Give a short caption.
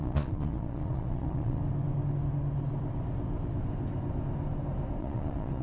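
Inside a Class 156 Super Sprinter diesel multiple unit under way: its underfloor Cummins diesel engine and the wheels on the rails make a steady running noise.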